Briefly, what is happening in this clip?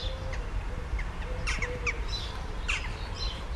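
Small birds chirping and calling, a scatter of short high chirps and quick falling notes, over a low steady background rumble.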